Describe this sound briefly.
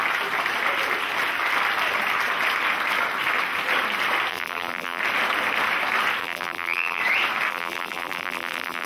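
Audience applauding steadily after a wind band's performance.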